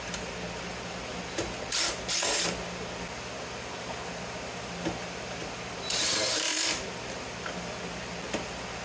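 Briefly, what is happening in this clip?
Cordless drill with a long driver bit spinning in short runs, backing screws out of a variable frequency drive's sheet-metal chassis.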